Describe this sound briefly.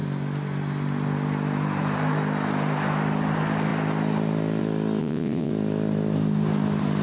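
An engine running at a steady speed, its pitch drifting a little.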